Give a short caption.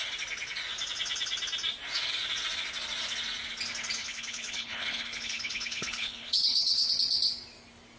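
Male blue manakins calling in chorus during their cooperative courtship dance: overlapping buzzing, rapidly pulsed calls.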